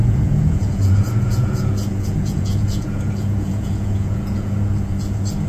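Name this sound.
safety razor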